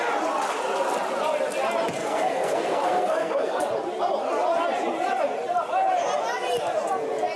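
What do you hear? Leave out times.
Spectators in the stands chattering, many voices talking over one another at once with no single voice standing out.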